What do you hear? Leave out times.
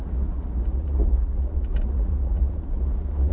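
A car driving through city traffic: a steady low road rumble, with a few faint clicks.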